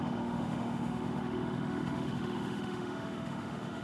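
Suzuki A100 motorcycle's single-cylinder two-stroke engine idling steadily.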